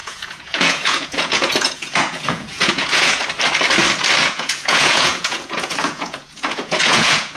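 Irregular clicking, rattling and scraping of plastic and metal engine parts handled by gloved hands while the top of the engine is being stripped, with a few louder scrapes.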